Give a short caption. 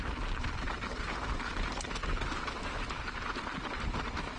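Mountain bike being ridden over a dirt and rocky trail: tyres crunching on gravel and the bike rattling, with wind buffeting the camera microphone.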